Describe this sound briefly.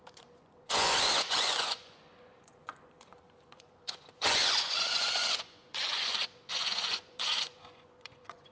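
DeWalt cordless ratchet on a long extension spinning 12 mm nuts and bolts off an engine's thermostat housing. It runs in short bursts.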